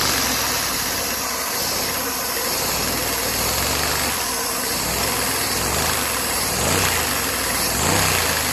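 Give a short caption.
LEGO two-cylinder boxer vacuum engine running fast, its pistons and valves clattering over a steady rushing noise.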